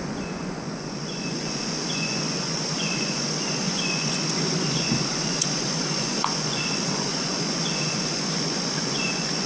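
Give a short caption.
Insect chorus.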